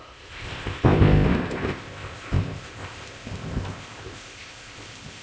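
Thunderstorm: steady rain with a loud thunderclap about half a second in that rumbles on and fades, followed by further, weaker rolls of thunder.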